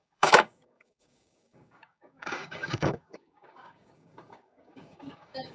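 Handling noise close to a computer microphone: a sharp knock about half a second in, then a second-long rustle about halfway through, followed by faint scattered clicks and rustling.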